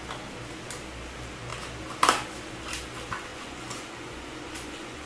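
Scattered light clicks and taps from a RAM kit's retail packaging being cut open and handled, with one louder sharp snap about two seconds in, over a steady low hum.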